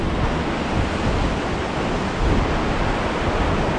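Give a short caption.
Ocean surf surging and washing through the gaps and gutters of sandstone rock ledges, with wind buffeting the microphone.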